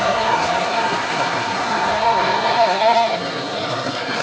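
A model locomotive's two-note whistle held steadily, cutting off sharply about three and a half seconds in, after which a fast, rhythmic running sound from the train continues.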